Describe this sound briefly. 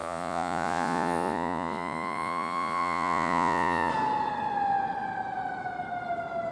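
Fire engine's siren wailing as it responds.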